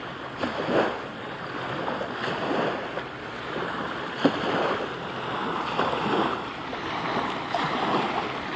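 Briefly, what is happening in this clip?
River waves lapping and washing up a concrete boat ramp.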